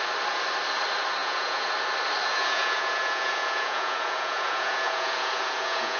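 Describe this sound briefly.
A small electric motor-driven machine running steadily, an even whir with a rush of air.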